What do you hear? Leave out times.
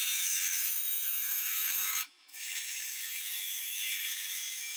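Hurricane carbide finishing tool cutting the outside of a spinning wooden bowl blank on a wood lathe: a steady high hiss of the cutter shearing off shavings.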